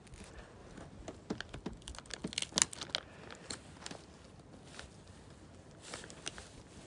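Crackling and tearing of glued foil and adhesive as a blade tool pries apart lithium-ion pouch cells in a battery module. A dense run of sharp crackles peaks about two and a half seconds in, followed by a few scattered clicks.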